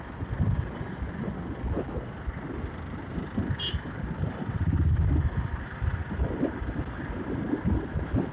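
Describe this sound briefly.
Riding a motorcycle through light traffic.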